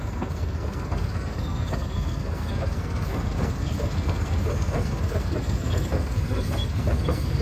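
Holt No. 111 steam traction crawler standing with steam up: a steady low rumble and hiss, joined about three and a half seconds in by a quick, regular chuffing beat.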